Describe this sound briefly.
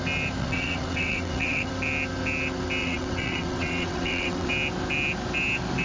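10-ton JCB single-drum vibratory roller's diesel engine running steadily as it drives over and compacts loose sand.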